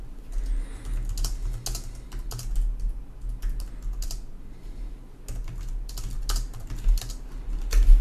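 Computer keyboard being typed on: quick runs of keystrokes broken by short pauses, with a low hum underneath.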